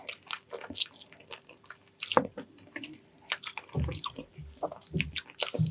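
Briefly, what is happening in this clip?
Close-miked eating of soft, tender braised pig's trotters with rice: irregular wet chewing, biting and lip-smacking clicks, with a faint steady hum underneath.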